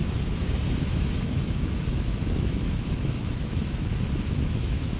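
2018 Triumph Bonneville T120's parallel-twin engine running at a steady cruise, heard from the rider's seat with strong wind rush over the microphone.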